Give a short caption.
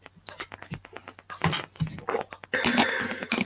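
Typing on a computer keyboard.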